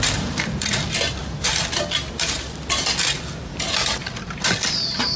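Metal hoe blades chopping into dry, stony garden soil: an uneven run of sharp clicks, knocks and scrapes, several a second.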